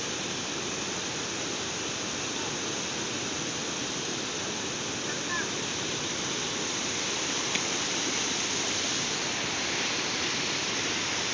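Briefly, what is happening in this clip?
Water pouring over a low concrete weir into a churning, foamy pool.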